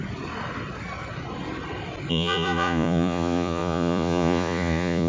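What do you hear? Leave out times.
Street traffic at a stopped intersection, with engines idling.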